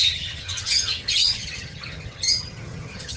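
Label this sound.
cage birds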